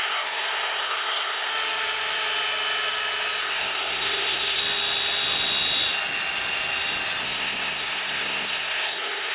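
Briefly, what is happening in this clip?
Electric circular saw running at full speed with a steady high whine, its blade cutting through a plastic figure with a rough rasping hiss.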